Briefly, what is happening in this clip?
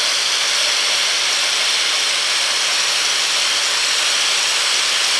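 Angle grinder on a mower-blade sharpening jig running steadily with a high whine and hiss.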